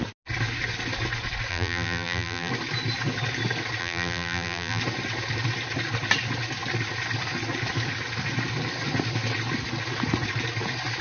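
A small stream running: a faint, steady rush of water, with one light click about six seconds in.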